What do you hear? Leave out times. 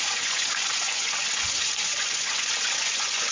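Irrigation water in a rice-field ditch, flowing with a steady rush and trickle.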